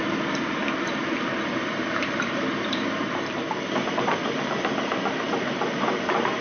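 Electric mixer running steadily, with small clicks scattered through it, and cutting off near the end.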